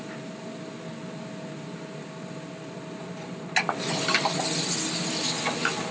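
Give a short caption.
Brandy and red wine pan sauce with mushrooms sizzling in a steel skillet on a gas range, over a steady hum.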